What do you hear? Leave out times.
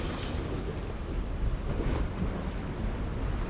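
Strong wind buffeting the microphone, over the steady wash of surf breaking on the shore.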